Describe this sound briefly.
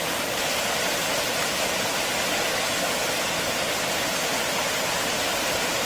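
Chopped onions and green chillies sizzling in hot oil in a wok: a steady, unbroken sizzle.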